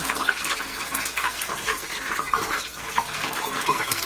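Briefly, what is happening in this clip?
Pork chunks frying in an electric deep fryer. A few clinks from the wire basket.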